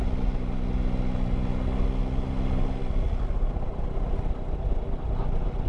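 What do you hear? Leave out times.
Yamaha Tracer 9 GT's three-cylinder engine running on the move.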